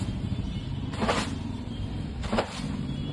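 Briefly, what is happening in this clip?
Crisp fried potato chips rustling and crunching against each other and the plastic as they are tossed by hand in a large plastic tub to coat them in spice powder.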